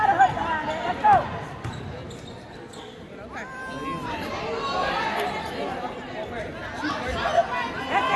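Indoor basketball game: a ball being dribbled and sneakers squeaking in short chirps on the hardwood court, with shouting from players and spectators. Near the end the crowd noise swells with clapping as a shot goes up.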